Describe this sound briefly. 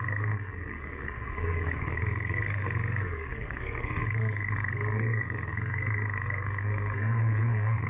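Off-road motorcycle engine running under way on a dirt trail, with tyre and wind noise; the engine note eases off a few times as the throttle is rolled back and comes on again.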